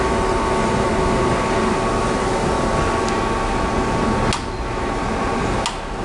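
Handbag tipping machine running with a steady electric hum. Near the end come two sharp clicks a little over a second apart, and the hum drops slightly after the first.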